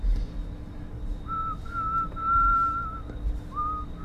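A person whistling a few steady held notes, starting about one and a half seconds in, with a short rising note near the end.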